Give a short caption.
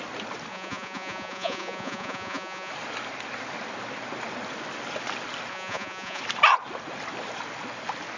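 Lake water lapping and splashing against a wooden dock.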